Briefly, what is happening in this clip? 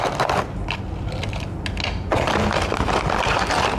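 Crispy salted-egg peyek (fried rempeyek crackers) pouring out of a plastic snack bag onto a plate, crackling and rattling with the bag rustling. It comes in spells.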